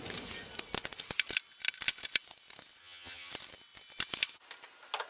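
Steel winch parts and hardware clinking and knocking as they are handled and fitted by hand: a dense run of sharp metallic clicks and knocks that thins to a few single clicks near the end.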